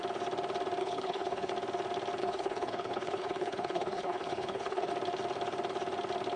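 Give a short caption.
Film projector running, heard as a steady mechanical whir and hum under faint hiss.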